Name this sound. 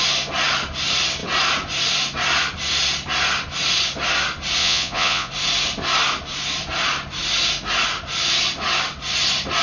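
air pump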